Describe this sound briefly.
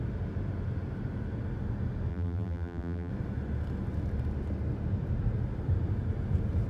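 A car's engine and tyres give a steady low rumble, heard from inside the cabin while driving.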